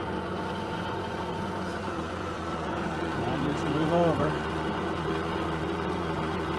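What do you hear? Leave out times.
Vertical milling machine with a carbide end mill cutting a slot in a metal block, running steadily at about fifty thou depth of cut. The spindle and the cut make a continuous whir with several steady tones.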